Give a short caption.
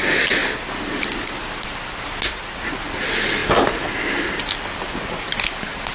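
Loose plastic LEGO pieces clicking and clattering as a hand rummages through a pile of them.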